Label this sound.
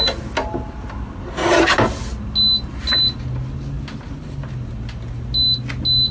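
heat press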